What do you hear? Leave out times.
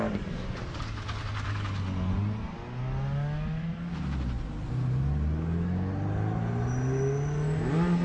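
Hill-climb race cars accelerating hard up the course one after another. Each engine's pitch climbs and drops back at every upshift.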